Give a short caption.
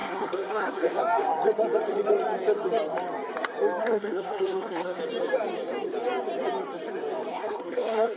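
Many voices talking over one another, a steady chatter of onlookers with no single voice standing out.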